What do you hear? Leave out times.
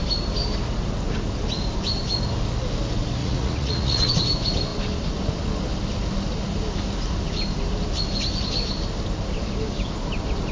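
Young common pheasant chicks peeping.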